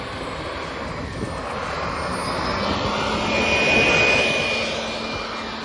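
Small JetCat model turboprop engine on an RC Super Tucano running at takeoff power as the plane accelerates down the runway. A high turbine whine climbs in pitch over the propeller noise. It grows loudest as the plane passes close, about three and a half to four and a half seconds in, then eases off.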